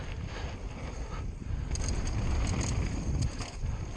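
Conway WME mountain bike riding fast down a loose dirt downhill trail: wind buffeting the action camera's microphone over the rumble of the tyres, with sharp clicks and rattles from the bike through the second half.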